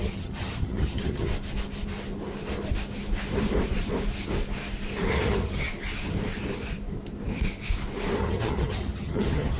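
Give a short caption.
Fingertips and palms rubbing and scratching short buzz-cut hair on a scalp, close to the microphone. It makes an irregular, bristly rasping hiss with small crackles and occasional louder scrapes.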